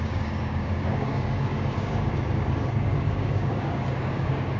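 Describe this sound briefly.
Inside the cabin of a NABI 416.15 transit bus: its Cummins ISL9 inline-six diesel and ZF Ecolife six-speed automatic are running.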